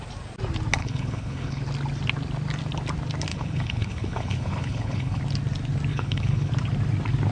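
Puppies eating fish scraps and bones from a woven basket: many small wet chewing and crunching clicks, over a low steady rumble that starts about half a second in.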